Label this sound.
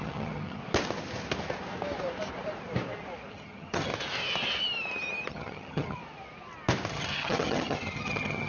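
fireworks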